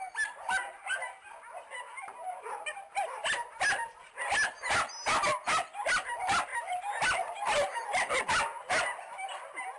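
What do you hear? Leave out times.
A large pack of kennelled shelter dogs barking and yelping all at once, a dense overlapping chorus of barks.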